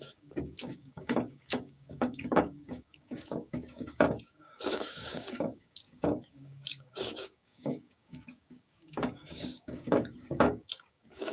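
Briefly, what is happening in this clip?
Soupy instant noodles eaten by hand from a steel plate: a run of short wet mouth sounds and chewing, with fingers clicking and scraping against the metal plate.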